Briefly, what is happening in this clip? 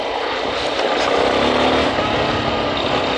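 Yamaha Ténéré 250's single-cylinder four-stroke engine running under way, its pitch rising and falling a few times with the throttle, over steady wind and road noise.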